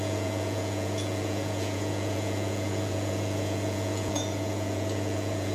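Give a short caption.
Metal lathe running, its motor and gearing humming steadily as it turns a steel bar, with scattered sharp metallic clicks and clinks.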